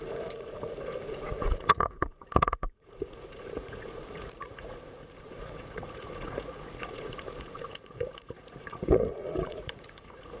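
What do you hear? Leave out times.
Steady rushing and bubbling of water around a camera held underwater, with scattered small clicks and a few louder swells.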